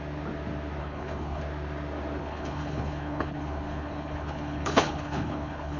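Vinyl roof covering being smoothed and pressed by hand onto a glue-coated car roof, with soft handling and rustling over a steady low hum. A small click comes about three and a half seconds in, and a sharp snap about five seconds in.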